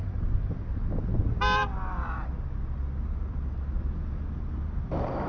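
A car horn gives one short toot about one and a half seconds in, over a steady low rumble of traffic. Near the end a louder steady rushing noise takes over.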